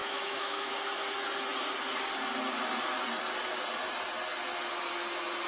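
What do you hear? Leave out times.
Wet/dry shop vacuum running with its hose in a blocked toilet bowl, sucking out the standing water: a loud, steady motor whine over rushing air.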